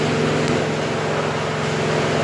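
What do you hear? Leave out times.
Steady mechanical hum.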